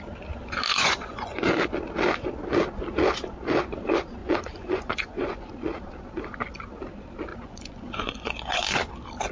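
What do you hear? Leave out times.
A person biting into food close to the microphone.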